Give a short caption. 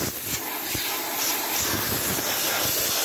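Compressed air hissing from an old Soviet blow gun as it blows dust out of an opened semi-automatic welder. The hiss stops abruptly again and again as the trigger is released.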